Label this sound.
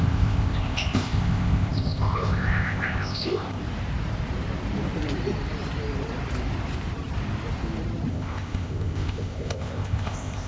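animal call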